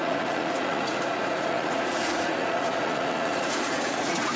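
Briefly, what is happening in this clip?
Massey Ferguson 2220 tractor heard from the cab, its engine running steadily under load while its mower cuts through tall grass and weeds. A steady mechanical whine sits over the engine noise.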